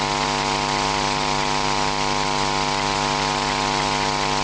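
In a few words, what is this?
mains hum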